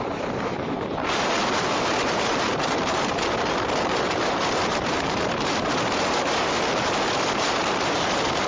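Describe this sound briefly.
Loud steady rush of wind on the microphone, mixed with the road noise of a moving car.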